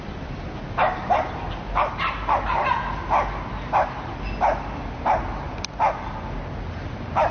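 A small dog barking repeatedly, about a dozen short sharp barks starting about a second in, over a steady low background rumble.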